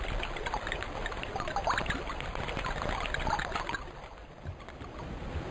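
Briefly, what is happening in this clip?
Trickling stream.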